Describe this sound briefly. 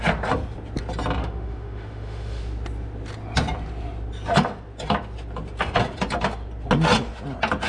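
Thin sheet-metal exhaust heat shield on a Ford Explorer being flexed and pushed by hand, scraping and clicking irregularly against the catalytic converter and its mounts, over a steady low hum.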